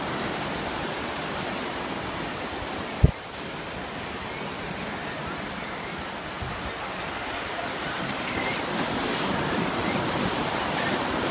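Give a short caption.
Ocean surf breaking and washing up the beach in a steady hiss.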